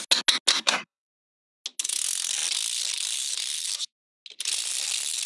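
Small magnetic balls clicking together: a quick run of about seven sharp clicks, then two long stretches of dense, rapid rattling as many balls clatter together at once, split by a short pause.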